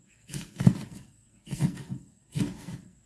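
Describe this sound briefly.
Cleaver slicing a large red chili on a plastic cutting board.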